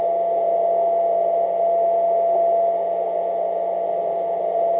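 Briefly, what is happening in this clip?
Shortwave receiver audio: steady band hiss with a single steady tone running through it, the birdie interference that the phase-shifting noise canceller is being adjusted to null. The level shifts slightly now and then.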